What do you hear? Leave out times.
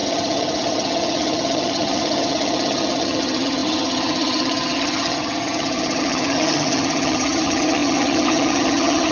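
2009 Haas SL-20T CNC lathe running.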